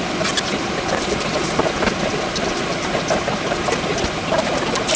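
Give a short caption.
Hot oil in a deep-frying pot crackling lightly.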